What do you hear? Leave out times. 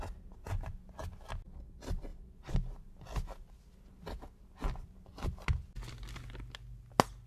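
Gloved hands handling crisp baked choux eclair shells on a metal baking tray: irregular crunches, crackles and light taps.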